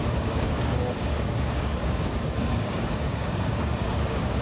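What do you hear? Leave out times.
Steady low roar of gas stove burners under claypots of simmering bak kut teh soup.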